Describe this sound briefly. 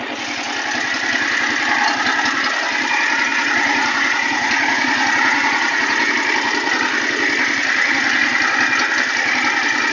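Motorboat engine running steadily as the boat moves across open water.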